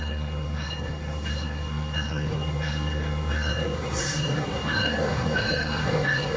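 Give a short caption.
Metrolink F125 diesel locomotive pulling into the platform, its engine running with a steady low drone that grows louder as it draws close.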